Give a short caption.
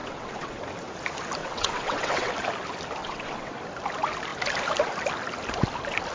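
Water rushing and sloshing along a sailboat's hull under way, as a steady wash that swells and eases irregularly.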